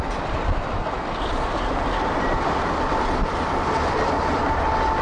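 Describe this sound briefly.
Horn of two BNSF diesel locomotives leading a freight train: a few shorter notes.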